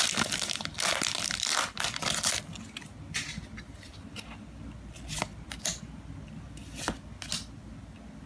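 Foil booster-pack wrapper of trading cards being torn open and crinkled for the first two and a half seconds. Then come a few short, soft snaps and clicks as the cards are flicked through by hand one at a time.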